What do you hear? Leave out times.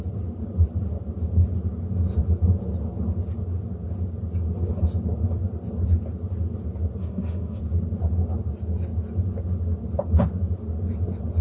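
Stylus nib scratching and tapping on the Huion Kamvas Pro 19 pen display's screen as lines are inked, in short strokes and quick runs of ticks, over a steady low hum.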